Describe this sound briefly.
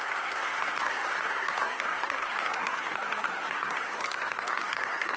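Audience applauding: many hands clapping together in a dense, steady patter that fades a little over its course.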